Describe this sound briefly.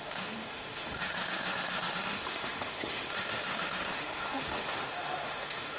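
Airsoft guns firing: a few single sharp snaps.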